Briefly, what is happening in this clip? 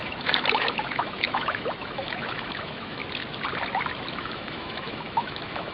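Small waves lapping and splashing against the lake shore, a steady wash of water full of little irregular splashes.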